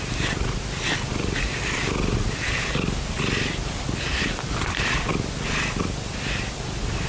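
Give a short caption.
House cat purring softly in a steady rhythm while being brushed around the chin and cheeks with a pet brush.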